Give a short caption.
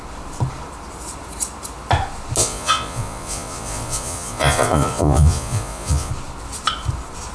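Wooden rolling pin rolling out dough on a granite countertop, with irregular knocks and taps as the pin and dough are lifted, turned and set back down.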